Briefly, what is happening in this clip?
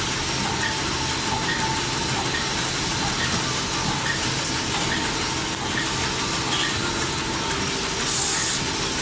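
Napkin tissue packing and bundling machine running.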